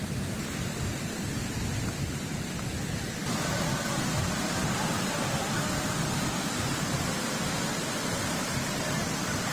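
Steady rush of the Pailón del Diablo waterfall, a dense hiss of falling water. It gets suddenly louder and brighter about three and a half seconds in.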